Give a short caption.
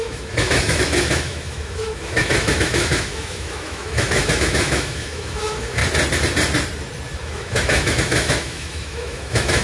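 CSX freight train cars rolling past at a steady speed.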